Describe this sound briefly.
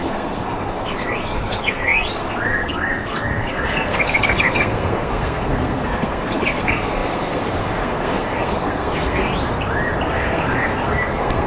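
Birds chirping over a steady background hiss, like a nature-ambience track.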